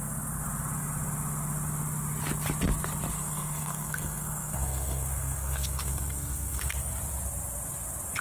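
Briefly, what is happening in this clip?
Crickets chirping steadily.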